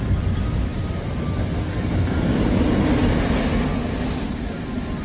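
Velocicoaster roller coaster train running on its steel track during a test run, a rumble that swells about halfway through and then eases off.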